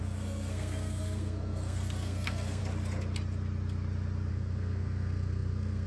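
Scissor lift's hydraulic lift motor humming steadily as the platform rises, with a couple of light clicks partway through.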